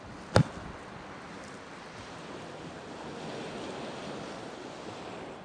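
Gentle waves of a calm sea washing onto the shore, a steady wash that swells a little about halfway through. A single sharp click about half a second in.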